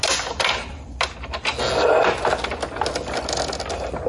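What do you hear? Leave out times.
Scattered sharp clicks and light rattles of hard plastic as hands handle a Calico Critters toy school bus and fit its small stop-sign piece on.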